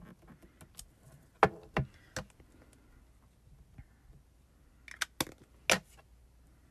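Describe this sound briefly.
Scattered sharp plastic clicks and taps of stamping: an ink pad dabbed onto a clear photopolymer stamp and a clear acrylic block set down on a glass craft mat.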